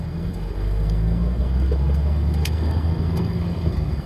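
Jeep engine running as it drives along a rough dirt track, heard from inside the open-topped vehicle: a steady low rumble that gets louder about a second in, with one sharp click about halfway through.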